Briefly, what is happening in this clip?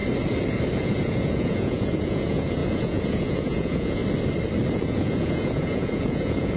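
Large jet airliner taking off: a loud, steady rush of engine noise and airflow with a thin high whine over it, heard from under the fuselage as the plane leaves the runway and climbs.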